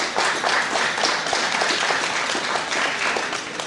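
Audience applauding, with the clapping thinning out near the end.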